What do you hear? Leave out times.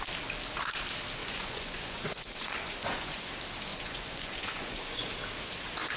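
Footsteps crunching on gravel and broken debris, scattered irregular crunches and clicks over a steady hiss.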